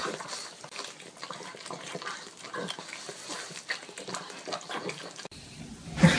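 Pug licking another pug's face: faint, rapid wet licking sounds. Near the end, one short, louder call from a pug.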